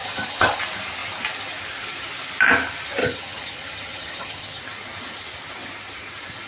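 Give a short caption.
Boiled jackfruit pieces hitting hot oil in a kadhai.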